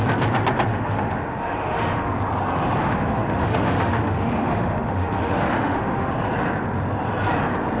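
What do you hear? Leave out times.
Double-stack intermodal freight train passing close by: a loud, steady rumble of steel wheels on rail, with repeated clicks and knocks from the wheels and cars going by.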